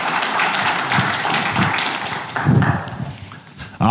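Footsteps and rustling on a church platform, with scattered light taps and a short low sound near the end.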